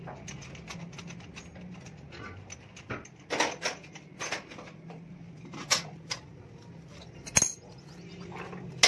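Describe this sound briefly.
Steel clutch-disc hub parts, plates and washers, clinking and clicking against each other and the disc as they are handled and fitted by hand, over a faint steady low hum.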